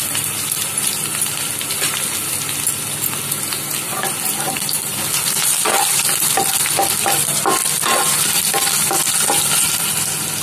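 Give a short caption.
Cumin seeds and whole spices sizzling in hot mustard oil in a kadhai, stirred with a wooden spatula that scrapes and knocks against the pan.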